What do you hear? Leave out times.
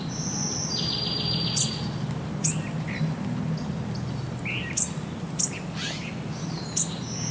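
Birds chirping and singing.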